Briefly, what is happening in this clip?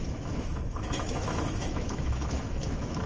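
Cabin noise of a Bolloré Bluebus 12-metre battery-electric bus on the move: steady road and tyre rumble with a constant clatter of rattling interior panels and fittings.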